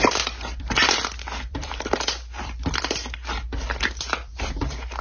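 Thick yellow slime squeezed and pressed between two hands, giving a dense, irregular run of crackles and sticky pops.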